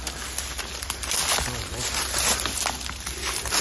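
Footsteps pushing through dense undergrowth: leaves and branches rustling and brushing past, with scattered twig snaps and one sharper crack about a second in.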